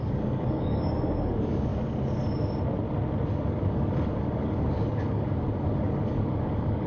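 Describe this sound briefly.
Caterpillar C-9 ACERT inline-six diesel of a 2004 Neoplan AN459 articulated bus running steadily, heard from inside the bus.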